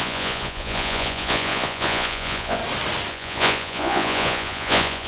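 Plastic packaging crinkling and rustling as bags of diamond-painting drills are handled and torn open, with sharper crackles about two, three and a half and four and a half seconds in.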